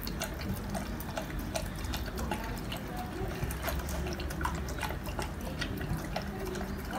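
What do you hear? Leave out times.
Labrador retriever lapping curd from a stainless-steel bowl: a steady, irregular run of small wet licking and slurping clicks.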